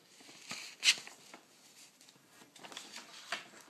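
Pencil writing on paper in short scratchy strokes, coming in two clusters, with a sharp, loud stroke about a second in.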